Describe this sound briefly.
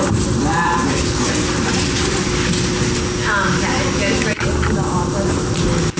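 Horses' hoofbeats on the soft sand footing of an indoor riding arena as several horses move around the ring, with faint voices and a steady low hum.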